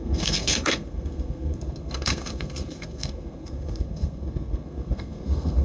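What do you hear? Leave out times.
Small plastic USB card reader handled and turned over in the fingers.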